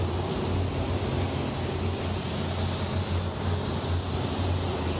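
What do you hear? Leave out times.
Gravity-feed spray gun hissing steadily as it sprays 2K automotive clear coat.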